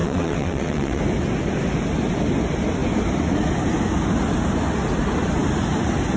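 Waterfall rushing steadily: a loud, even wash of falling water that does not change.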